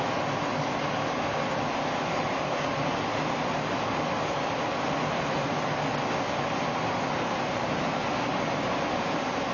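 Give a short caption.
Poultry processing-line machinery running.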